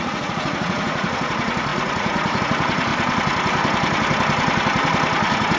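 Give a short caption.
Small gasoline engine of a Woodland Mills HM130 portable bandsaw sawmill running.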